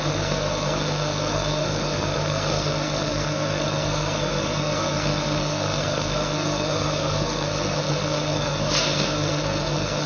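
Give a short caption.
Steady low electrical hum over an even hiss.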